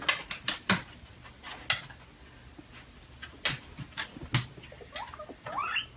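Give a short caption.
Guinea pigs moving about in their cage.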